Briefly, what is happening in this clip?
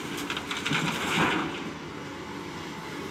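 Doosan crawler excavator's diesel engine running steadily.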